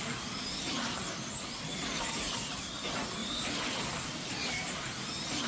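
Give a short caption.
Electric slot cars racing round a multi-lane banked track.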